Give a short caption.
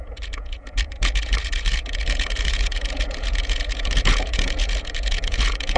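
B'Twin Triban 100 bike ridden on a loose gravel track: tyres crunching over stones and the bike and camera mount rattling, over a low rumble. It starts quiet, with two sharp knocks that ring briefly.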